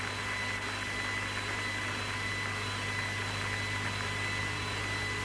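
Steady hiss and low mains hum of an old broadcast audio line, with faint steady high tones and no change throughout.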